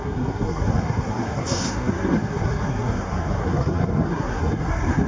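Diesel multiple unit passing close by, a steady low rumble of its engines and wheels on the rails, with a short hiss about one and a half seconds in.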